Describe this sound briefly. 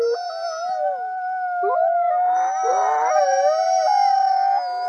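Grey wolves howling.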